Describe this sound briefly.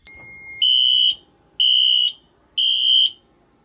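Wheelock fire alarm horns sounding the temporal-3 evacuation code.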